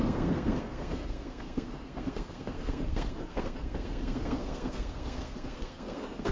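Canyon Torque mountain bike riding a dirt trail: tyre rumble and wind on the microphone, louder in the first second as it comes off a wooden footbridge. Several sharp knocks of the bike going over rocks stand out.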